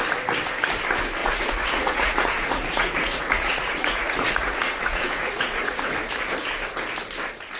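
Audience applauding, a dense steady clapping that fades out near the end.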